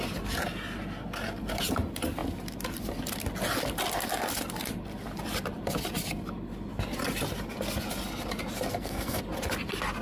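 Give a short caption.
Packaging and fan-kit items being handled during an unboxing: scraping and rubbing with scattered small clicks and taps.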